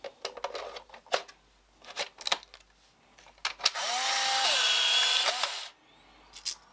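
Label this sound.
instant camera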